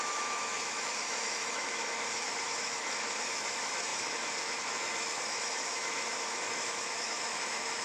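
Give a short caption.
Metal-turning lathe running with its chuck spinning and the tool cutting a metal workpiece: a steady whir with a thin constant tone.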